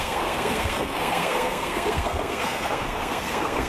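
Floodwater sloshing and splashing steadily around a person's legs as he wades through it.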